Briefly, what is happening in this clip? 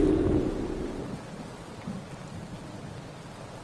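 Heavy rain pouring onto pavement, with thunder.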